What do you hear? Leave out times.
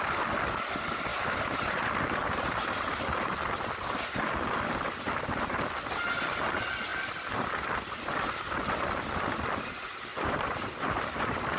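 Moving suburban electric train heard from its open doorway: a steady rumble and rattle of wheels on the track, with wind buffeting the microphone.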